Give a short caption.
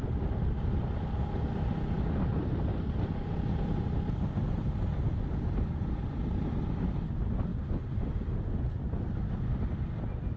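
Motorcycle under way, its engine running steadily beneath heavy wind noise on the microphone.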